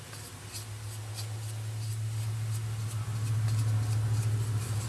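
A flat brush stroking wood varnish across a square wooden decoupage coaster: faint repeated scratching strokes. Under it a steady low hum grows louder, and a sharp click lands at the very end.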